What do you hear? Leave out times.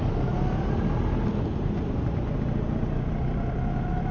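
Vintage Vespa Sprint two-stroke scooter running under way through city traffic, over a steady low rumble.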